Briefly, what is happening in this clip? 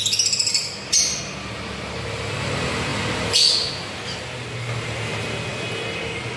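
Caged lovebirds giving short, shrill chirps.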